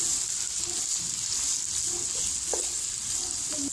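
Sliced onions sizzling in hot oil in a karahi, with a steady high hiss and a few light taps of a wooden spoon stirring them. The onions are being fried until golden.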